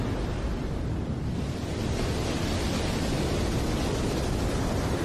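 Choppy sea washing against an offshore platform's column, with wind buffeting the microphone: a steady low rumble under a hiss that grows brighter about one and a half seconds in.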